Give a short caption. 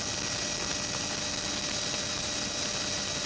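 Helicopter rotor and engine noise mixed with wind rushing past through the open doors: a loud, steady drone with a few steady high-pitched whines running through it.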